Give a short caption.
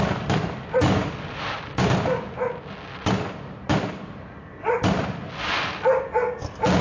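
Aerial fireworks shells bursting in a dense, continuous barrage.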